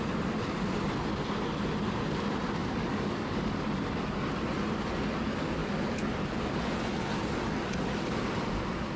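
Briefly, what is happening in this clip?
Steady rushing of creek water running over rocks.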